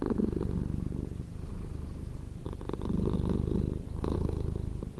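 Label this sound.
cat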